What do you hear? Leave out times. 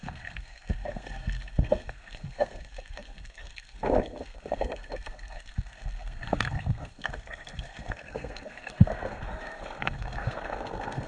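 Underwater sound at a diver's action camera: muffled water sloshing and bubbling.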